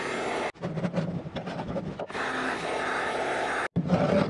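Corded heat gun blowing hot air steadily onto epoxied plywood to soften the epoxy, cut off abruptly a few times. Near the end the sound becomes more uneven.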